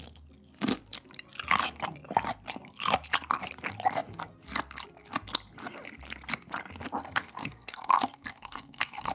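Close-up chewing of raw shrimp sashimi: a steady run of wet mouth sounds, a chewing stroke every half second or so.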